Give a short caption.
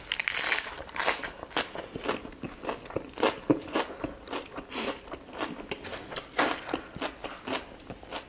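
Close-miked eating: wet chewing and biting of roast chicken and lettuce wraps, with many irregular crisp clicks and crunches.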